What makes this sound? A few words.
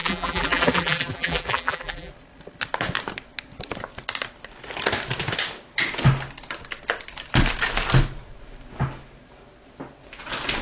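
plastic packaging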